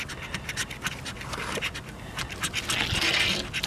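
A coin scratching the latex coating off a paper scratch-off lottery ticket: quick repeated scraping strokes, with one longer continuous scrape about three seconds in.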